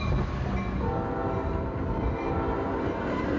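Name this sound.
train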